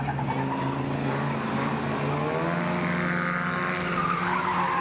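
Engines of several figure-8 race cars running hard as they lap the track, their pitch rising and falling as cars pass and accelerate.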